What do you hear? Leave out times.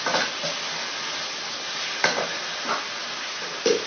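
Beef sizzling in a steel wok, with a metal spatula scraping and clinking against the pan as it is stirred.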